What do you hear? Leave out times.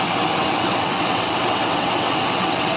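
Rice milling machine running steadily, a constant mechanical hum and rush, while paddy is fed into its hopper and milled rice pours out of its chute.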